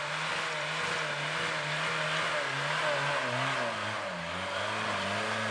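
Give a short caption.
A vehicle engine running and revving, its pitch wavering up and down unevenly.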